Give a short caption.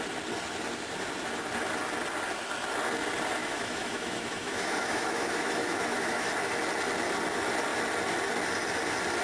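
Hago siphon-nozzle oil burner firing on a test bench, a steady rushing noise of atomising air and flame.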